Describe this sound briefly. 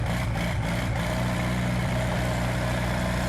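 Farmall M pulling tractor's engine running at full throttle under load, loud and steady.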